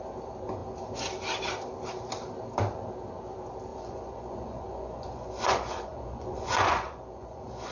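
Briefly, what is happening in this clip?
Chef's knife chopping raw chicken breast into small dice on a cutting board.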